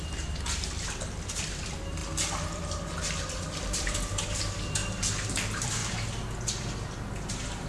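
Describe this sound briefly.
A steady low rumble with many irregular sharp clicks over it and a few faint held tones.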